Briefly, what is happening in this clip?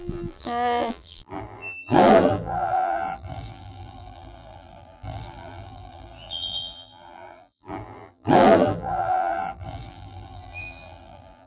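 A run of wild-animal growls and roars, typical of big cats.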